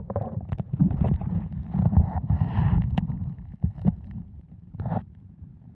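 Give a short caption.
Muffled underwater sound from a camera submerged in murky river water.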